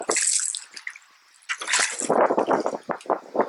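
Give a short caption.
Water splashing in irregular bursts at the surface right beside a boat, as a lightly hooked fish thrashes and shakes free and the lure is pulled out of the water.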